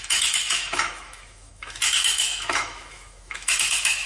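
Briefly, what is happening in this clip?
Ratchet stock and die cutting threads into 1/2 inch low carbon steel pipe.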